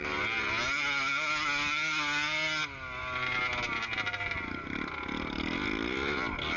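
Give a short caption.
Kawasaki KDX 125 two-stroke single-cylinder dirt bike engine heard on board while riding, revving up and dropping back again and again as the throttle is opened and closed through the gears.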